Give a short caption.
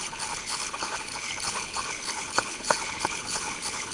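Daiwa 13 Certate 2004CH spinning reel cranked fast.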